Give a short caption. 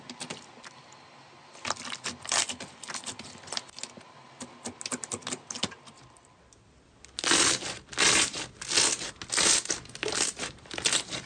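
Hands kneading, pressing and stretching thick glossy slime, making dense runs of sticky clicks, pops and crackles.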